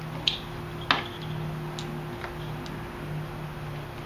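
Plastic wiring connectors on the back of a headlight assembly being handled and unplugged by hand: a few sharp clicks and small ticks, the loudest about a second in, over a steady low hum.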